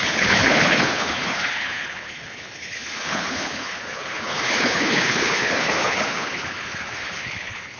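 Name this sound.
waves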